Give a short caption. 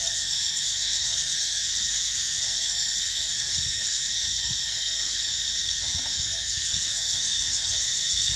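A steady chorus of forest insects, a continuous high-pitched buzzing drone at several pitches at once, with a fine rapid pulsing in the highest layer.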